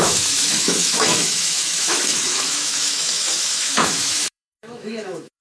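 Yardlong beans, potato and pointed gourd sizzling in oil in a kadai while a spatula stirs them, with a few sharp knocks of the spatula against the pan. The sizzle cuts off abruptly near the end.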